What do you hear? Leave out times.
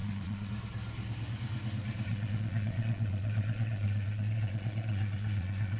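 A Fox-body Mustang's 5.0 (302) small-block Ford V8 with a Trick Flow cam, idling steadily moments after a quick start.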